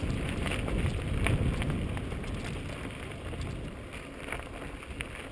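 Mountain bike riding down a dry dirt and gravel trail: the tyres crunch over loose stones and the bike rattles with small knocks. Wind rushes over the mounted camera's microphone throughout, and the sound eases a little in the second half.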